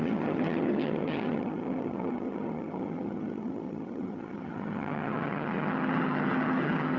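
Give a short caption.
Train running through a tunnel.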